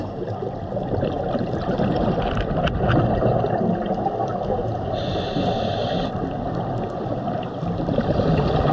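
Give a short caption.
Scuba diver breathing through a regulator underwater: a steady muffled gurgle of water and exhaled bubbles.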